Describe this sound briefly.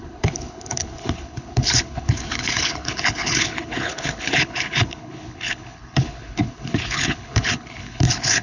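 Flat metal pry bar scraping and knocking under gritty asphalt shingles as they are pried up to loosen them, a run of irregular sharp clicks and scrapes. It opens with a brief low rumble.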